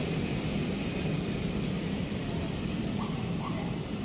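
Steady outdoor background rumble, a low even noise of the kind made by road traffic and wind, with no single event standing out.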